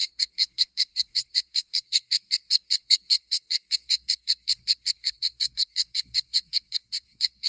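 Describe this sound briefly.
A Mediterranean cicada (Cicada orni) singing on a pine trunk.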